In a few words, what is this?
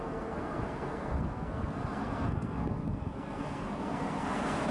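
freight train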